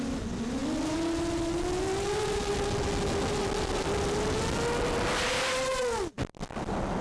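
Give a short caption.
Electric motor and propeller of an FPV aircraft, heard through its onboard camera: a steady whine whose pitch rises and falls with the throttle.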